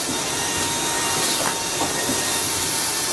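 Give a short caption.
Automatic UV screen printing machine running: a steady high hiss with a faint constant tone, and scattered light clicks from its moving parts.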